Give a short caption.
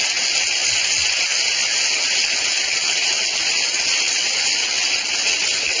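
A steady, even rushing noise, strongest in the upper range, with no pitch or rhythm to it.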